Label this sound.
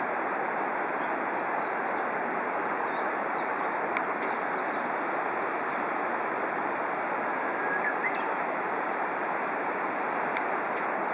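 birds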